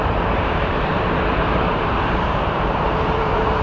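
Emirates jet airliner's engines at takeoff power during the takeoff roll: a loud, steady roar with a droning tone running through it.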